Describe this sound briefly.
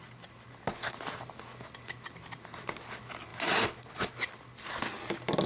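Cardboard shipping box being torn open: scattered crackles and taps.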